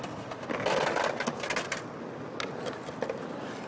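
Skateboard clattering on concrete: a burst of loud wooden and wheel knocks about a second in, followed by a few lighter clacks as the board comes to rest.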